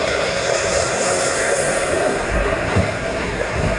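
Steady rumbling, hissing background noise of a large hall, with a few soft low thumps.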